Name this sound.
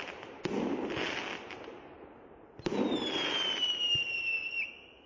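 firework cake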